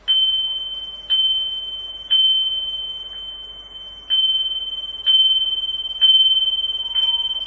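A small hanging cast-metal bell struck with a mallet about once a second, seven times, each strike ringing one high clear tone that fades before the next. Near the end a couple of sharp clicks and a lower ringing tone come in.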